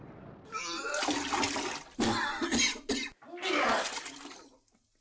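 A person retching and gagging in three loud, rough heaves, fading out near the end.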